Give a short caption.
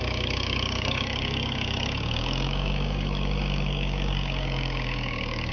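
Case 1845C skid steer's diesel engine running while its backhoe attachment works, the revs rising and falling.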